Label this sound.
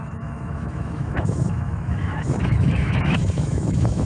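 wind noise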